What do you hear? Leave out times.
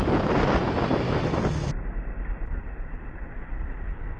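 Motorcycle engine running at speed.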